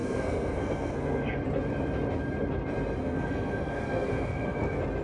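Cab sound of a DSB MY-class (NOHAB-built General Motors) diesel-electric locomotive under way: its EMD 567 two-stroke diesel running steadily under the rumble of the wheels on the rails. A faint high wheel squeal on the curve runs under it, with a short squeak about one and a half seconds in.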